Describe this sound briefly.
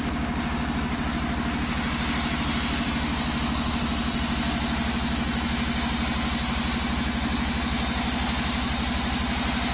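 Sawmill band saw running steadily while it rips a hard teak slab lengthwise. A constant low machine drone sits under the hiss of the blade cutting the wood.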